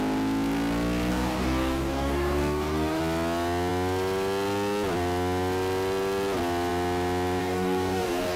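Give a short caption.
The Aprilia RSV4's V4 engine at speed on track, pitch climbing and falling with the throttle through the corners.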